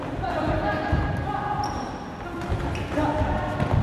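Punches and kicks landing on padded focus mitts and sparring gloves with dull thuds, a few in a few seconds, over people's voices.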